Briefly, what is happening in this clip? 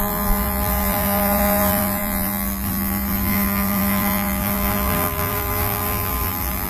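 Roban 800-size Airwolf scale electric RC helicopter in flight: a steady whine from the electric drive and main rotor.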